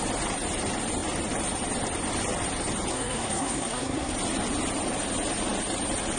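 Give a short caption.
Helicopter hovering low overhead, its rotor and engines running with a loud, steady, unbroken noise.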